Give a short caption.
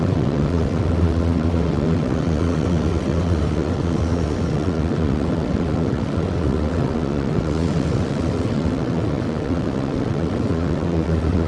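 Steady low rumble and hiss of railway station background noise while an electric train pulls away into the distance.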